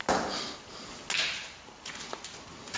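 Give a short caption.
A few scattered light knocks and scuffs.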